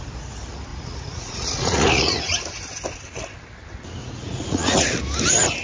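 Arrma Typhon RC buggy driving over grass in bursts, its brushless electric motor whining up and down in pitch as it accelerates and slows, loudest about two and five and a half seconds in. It is being driven gently to run in a freshly rebuilt differential with a metal gear on a plastic one.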